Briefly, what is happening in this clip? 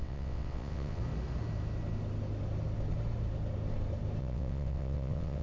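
Bus engine and road noise heard from inside the passenger cabin while moving: a steady low drone with a faint steady whine above it.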